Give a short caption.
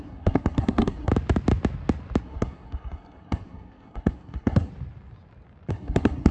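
Aerial fireworks shells bursting in a rapid, loud barrage of booms and crackles, with a few brief lulls between waves.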